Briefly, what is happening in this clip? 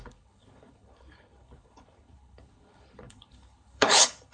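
Crumbled feta cheese being dropped by hand into a glass salad bowl.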